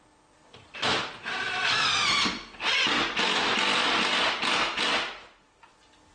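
Cordless power driver running in bursts, driving screws into the wooden cabinet framing. It starts about half a second in with one longer run, then several short bursts, and stops near the end.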